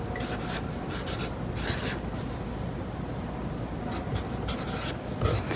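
Orange felt-tip marker writing on lined spiral-notebook paper: faint scratching strokes in a few short spells, with pauses between.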